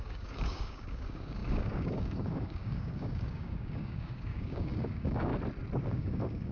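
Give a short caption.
Wind buffeting an action camera's microphone while riding a mountain bike on dirt singletrack, over a steady rumble of the knobby tyres on the dirt and frequent small knocks and rattles from the bike going over bumps.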